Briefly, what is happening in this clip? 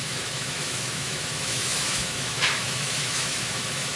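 Steady hiss of a courtroom microphone feed with a low electrical hum, and a few faint clicks or knocks.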